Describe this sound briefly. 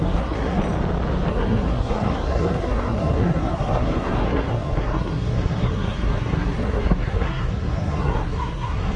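Heavy city road traffic heard from a two-wheeler in a jam: a steady low rumble of engines and road noise.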